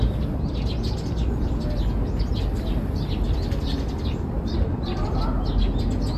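Small birds chirping in quick, rapid strokes from the trees, over a steady low rumble.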